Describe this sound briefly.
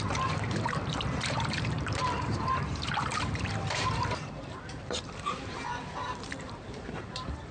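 Water sloshing and splashing in a steel bowl as peeled potatoes are washed by hand, with knife cuts on a chopping block.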